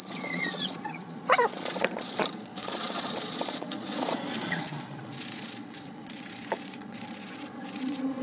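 Sandpaper wrapped on a stick rubbing over a small carved wooden piece in soft scratching strokes, smoothing dried white-glue filler in its cracks. Near the start there is a brief high whine that falls in pitch, the loudest sound, and a second short cry comes about one and a half seconds in.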